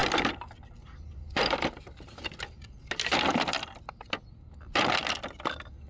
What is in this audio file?
Sound effects > Objects / House appliances
Destroying Wood Frame
Wood bedframe being thrown and crushed recorded on my phone microphone the OnePlus 12R
crash, crush, destroy, wood